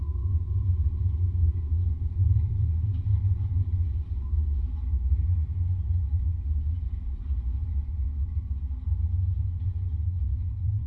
Vabalai, Lithuania, fence at pump station
contact microphones on a fence at pump station